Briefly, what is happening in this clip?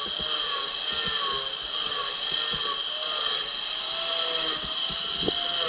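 Handheld electric angle grinder running with a steady high whine while its disc carves into a dry wooden log. The pitch dips and recovers again and again as the disc bites into the wood.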